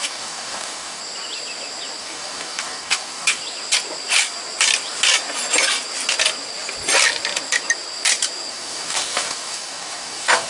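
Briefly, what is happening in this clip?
Machete chopping at a bamboo pole: irregular sharp strokes, in clusters separated by short pauses. A steady high drone of insects runs underneath.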